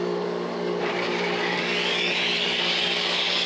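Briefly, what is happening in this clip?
A dust collector runs with a steady motor hum.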